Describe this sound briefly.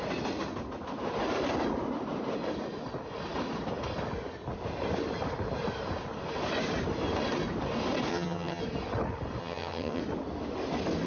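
Freight cars of a long manifest train rolling past right beside the microphone: a loud steady rush of steel wheels on rail, with repeated clacks as the wheel sets pass.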